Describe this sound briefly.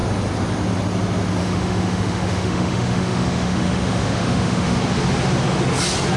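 Virginia Railway Express commuter train pulling out: stainless bilevel coaches rolling past, pushed by an MP36PH-3C diesel locomotive at the rear, whose steady engine drone grows louder as it nears.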